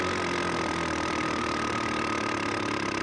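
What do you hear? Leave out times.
Zongshen 150cc SOHC single-cylinder four-stroke engine running under way on a test ride, its revs rising and falling as the throttle is worked.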